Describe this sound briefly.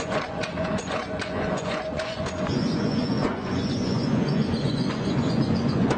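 Forging-shop noise.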